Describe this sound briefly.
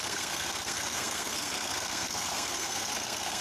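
Massey Ferguson 240 tractor's three-cylinder diesel engine running steadily under load, driving a tube-well water pump by belt.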